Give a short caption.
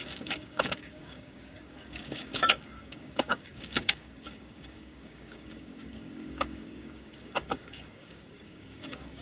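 Greater coucal pecking and tearing at a millipede on a wooden board among empty snail shells.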